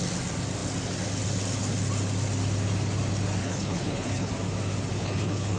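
Freight train hauling oil running past: a steady loud rumble over a low, even engine hum.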